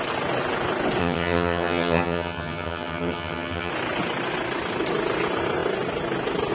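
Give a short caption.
Safari jeep's engine running, a steady dense mechanical noise.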